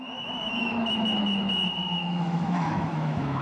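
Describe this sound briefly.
A Peugeot 106 rally car's engine at high revs, accelerating hard and climbing in pitch as it passes.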